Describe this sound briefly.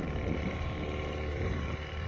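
Johnson 9.9 outboard motor running as the jon boat moves along.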